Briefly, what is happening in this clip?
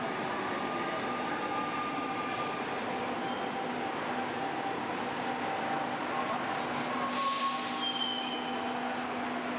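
Metro Valparaíso electric commuter train pulling into an underground station, its motors and wheels running steadily with whining tones that shift in pitch as it brakes.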